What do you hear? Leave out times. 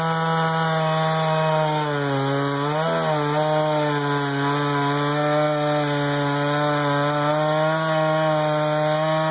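Jonsered 2091 two-stroke chainsaw (about 93 cc) with a 20-inch bar and rip chain, running under load in a mini mill and ripping a pine cant lengthwise. The engine note holds steady but dips in pitch and recovers several times.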